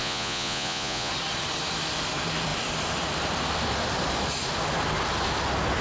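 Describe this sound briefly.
Santiago Metro Line 2 rubber-tyred train running, a loud steady rumble with a faint whine that slides in pitch.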